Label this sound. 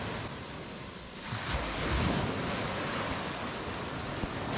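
wind and waves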